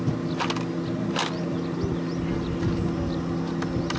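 A steady low hum from a running motor, with a few sharp clicks: about half a second in, about one and a half seconds in, and again near the end.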